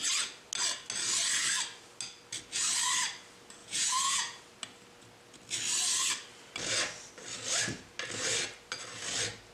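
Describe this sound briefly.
Hand file rasping along the sharp steel edges of a pair of bolted-together tool squares, breaking the corners.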